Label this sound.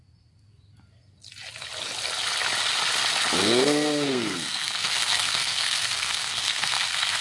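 frying oil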